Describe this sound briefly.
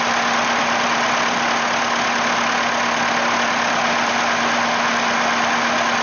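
Dronningborg combine harvester running steadily while its unloading auger pours grain into a trailer: an even machine hum with one constant low tone and a hiss of pouring grain, unchanging throughout.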